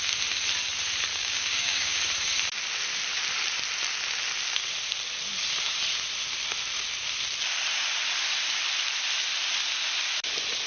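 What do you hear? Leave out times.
Marinated chicken pieces sizzling in oil on a flat iron griddle over a wood fire: a steady, high hiss that changes level abruptly several times.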